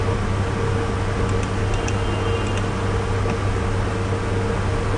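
A steady low hum with background hiss, and a few faint clicks over it.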